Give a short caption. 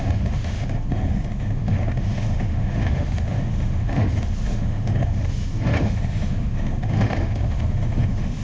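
Outboard motor running steadily as the inflatable boat moves through chop.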